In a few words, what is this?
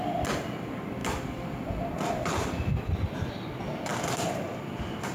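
dripping water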